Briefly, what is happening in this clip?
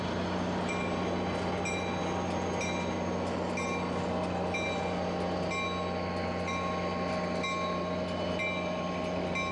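Caltrain diesel-hauled push-pull passenger train rolling past, with the locomotive pushing at the rear.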